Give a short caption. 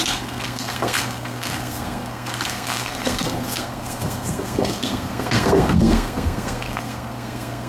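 Kittens scampering and clambering over scratching posts and hanging toys: scattered soft scratches, taps and rustles, with two louder thumps.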